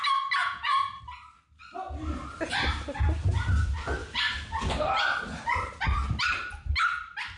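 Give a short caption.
Small dogs barking and yapping in rapid, repeated short barks, over low thumps of movement close by.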